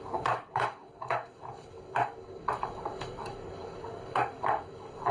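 Spoon beating a thick besan (gram-flour) dough in a glass bowl: irregular clinks of the spoon against the glass, about two a second.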